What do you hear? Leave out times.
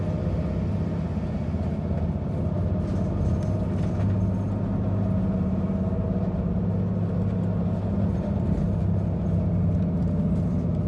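Isuzu Erga city bus's diesel engine and drivetrain heard from inside the passenger cabin.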